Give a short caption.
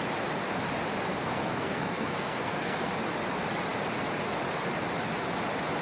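Mountain creek rushing over granite boulders: a steady, even rush of white water.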